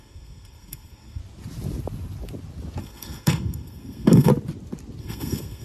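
Rustling handling of a hammer and its rubber-wrapped wooden handle, with two sharp knocks on a wooden tabletop about three and a half and four and a half seconds in.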